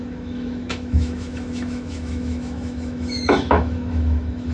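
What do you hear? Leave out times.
Wooden rolling pin rolling out chapati dough on a round board, with a few light knocks of the pin.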